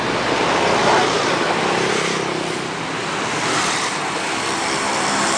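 Road traffic passing close by: vehicle engines and tyre noise swelling and fading several times.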